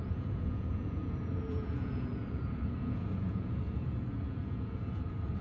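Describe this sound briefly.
The six-cylinder OM936h diesel engine of a Mercedes-Benz O530 Citaro C2 G articulated bus.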